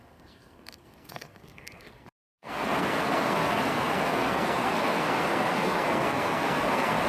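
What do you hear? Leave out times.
Fast-flowing river water rushing in a steady, even wash of noise.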